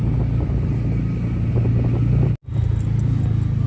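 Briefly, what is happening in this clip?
Street traffic heard from a moving motorbike, with a loud steady low rumble.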